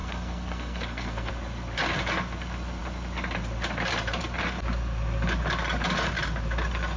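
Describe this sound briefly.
JCB 3DX backhoe loader's diesel engine running steadily as the backhoe digs, with frequent irregular clanks and rattles from the arm and bucket.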